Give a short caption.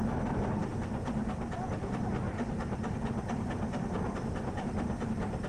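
Steam donkey, a steam-powered logging winch, running under load as it hauls logs in on its main line.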